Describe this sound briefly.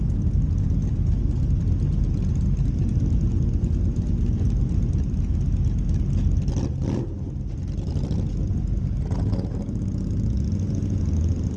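Motorcycle engines running as a large group of motorbikes rides slowly together, heard from one of the bikes, with the rider's own engine close by. The sound is steady and loud.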